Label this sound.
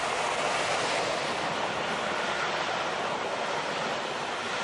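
train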